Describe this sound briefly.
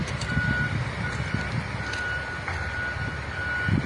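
A construction vehicle's reversing alarm beeps repeatedly.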